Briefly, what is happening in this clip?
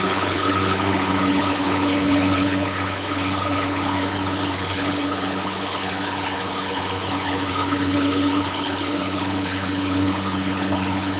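Portable thermal fogging machine, a pulse-jet fogger, running steadily with a loud, even drone as it blows out insecticide fog against mosquitoes.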